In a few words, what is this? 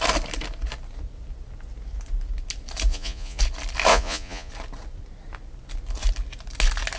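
card pack wrapper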